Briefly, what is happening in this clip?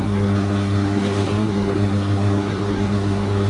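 Bosch front-loading washing machine running a wash with water in the drum: a steady motor hum over the churn of the drum.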